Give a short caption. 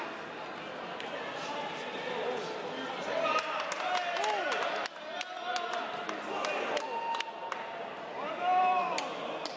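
Voices calling and shouting across a large sports hall, with many short, sharp smacks and thuds scattered through from a savate bout: gloved strikes and kicks landing and feet on the foam mat.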